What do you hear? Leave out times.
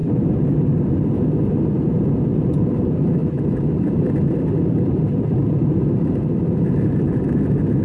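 Steady, loud cabin noise of a jet airliner in flight, heard from inside the cabin: engines and rushing air, mostly deep, with a faint higher hum above it.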